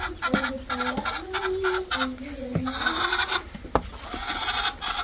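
Hens clucking: a string of short, flat-pitched calls one after another, with a few soft knocks.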